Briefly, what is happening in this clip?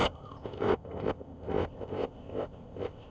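A person biting into crunchy food close to the microphone.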